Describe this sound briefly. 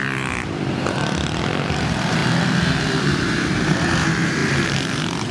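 Several small pit bike engines revving as the bikes race past, with pitches rising and falling as riders work the throttle and shift.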